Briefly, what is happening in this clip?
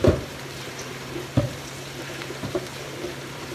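Marinated pork chops sizzling steadily on a flat grill, with scattered clicks and knocks throughout.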